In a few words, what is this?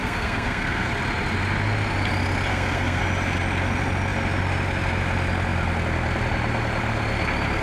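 tractor engine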